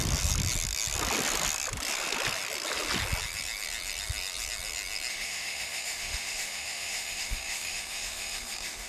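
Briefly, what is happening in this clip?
Click-pawl fly reel (Hardy Marquis Salmon) ratcheting as line is wound in, over the rush of the river. The sound gets louder through the stretch.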